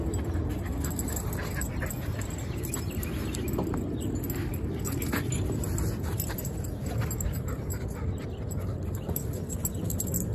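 A dog panting and padding over dry dirt as it runs with a tennis ball, in short scattered breaths and footfalls over a steady low rumble.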